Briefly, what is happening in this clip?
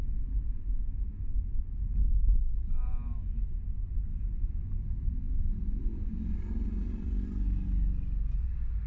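Steady low rumble of a car's engine and road noise heard inside the cabin while driving.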